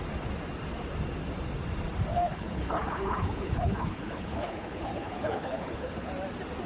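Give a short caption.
Steady roar of a waterfall pouring into a rock-walled jungle swimming hole.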